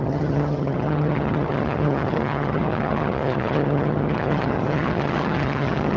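Loud, steady wind buffeting the microphone over the rush of water from a rigid inflatable boat running at speed over open sea.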